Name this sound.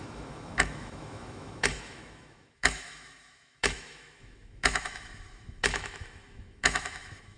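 clock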